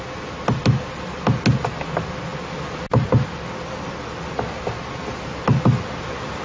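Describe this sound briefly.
Steering-wheel buttons of a Mercedes-Benz W212 E-Class being pressed one after another to work through the dashboard menu.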